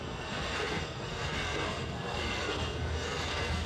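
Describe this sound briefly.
Long Island Rail Road diesel locomotive horn.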